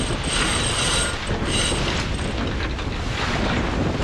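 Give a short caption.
Wind buffeting the microphone on a J/111 sailboat's deck, with four short, high-pitched whirs of lines running through the rigging's blocks and winches during a spinnaker takedown.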